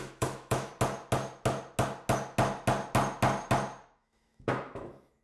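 A hammer rapidly striking a steel chisel set into a 1 oz silver round, about fifteen sharp ringing blows at roughly three a second, then one more blow about four and a half seconds in. The chisel is splitting the coin into quarters along its score lines.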